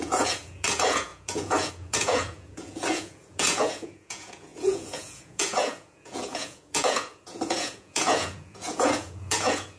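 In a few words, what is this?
stirring spoon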